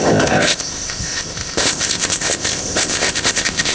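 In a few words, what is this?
fish scaling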